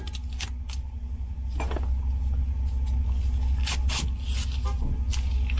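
Kitchen knife peeling and cutting an onion on a cutting board: scattered sharp taps of the blade on the board and crackles of papery onion skin being pulled away, over a steady low hum.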